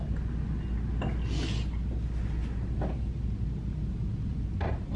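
Small porcelain teapot and teacups handled on a kitchen counter: a few light clinks, then two sharp knocks close together near the end as ceramic is set down, over a low steady hum.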